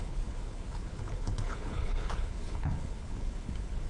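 Typing on a computer keyboard: a few faint, scattered key clicks, with one slightly louder tap about three seconds in.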